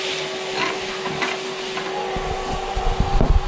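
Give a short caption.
Steady hum with a faint hiss, over which a glass print-bed plate is handled on a desk: a couple of light knocks.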